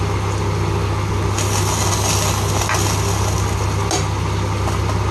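Tomato and date chutney sizzling in a pan over a steady low hum; the sizzle grows a little about one and a half seconds in. A metal utensil clicks lightly against the pan twice, the second click sharper, about a second apart.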